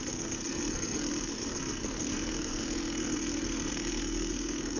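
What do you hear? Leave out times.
Dirt bike engine heard from on board the bike, running steadily at trail speed with small throttle changes.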